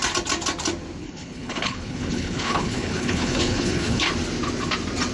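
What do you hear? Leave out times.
Hydraulic breaker on a JCB 3DX backhoe loader hammering a concrete lamp-post footing.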